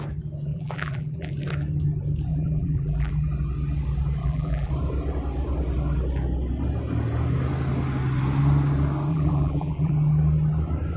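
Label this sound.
vehicle engine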